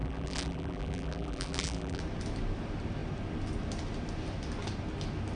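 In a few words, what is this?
plastic bag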